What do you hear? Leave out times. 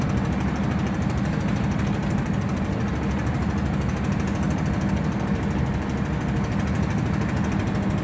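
Fishing boat's inboard diesel engine running steadily at cruising speed, a loud, rough clattering drone heard from on deck.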